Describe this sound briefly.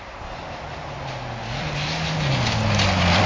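Four-wheel-drive rally car engines revving hard, the pitch climbing and falling again and again through gear changes.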